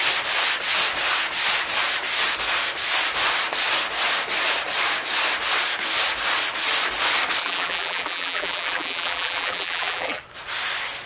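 Long hand sanding board with sandpaper pushed back and forth over cured body filler, a rasping scrape on each stroke at roughly two to three strokes a second, stopping briefly near the end. This is block sanding over a black guide coat to show the high and low spots in the filler.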